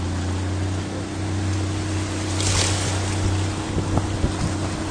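Motorboat engine running steadily under way, with water rushing along the hull and wind on the microphone. A louder hiss of spray comes about three seconds in, and a few short knocks come near the end.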